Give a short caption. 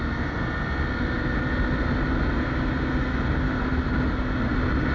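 Kawasaki Ninja 300's parallel-twin engine running with a steady rush of riding wind as the motorcycle cruises in traffic.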